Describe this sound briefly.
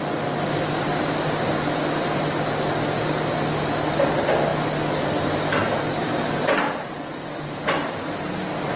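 Shop press pushing the spool of a hydraulic rotary manifold into its housing.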